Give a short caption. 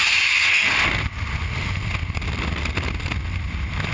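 Freefall wind rushing over a helmet-mounted GoPro camera.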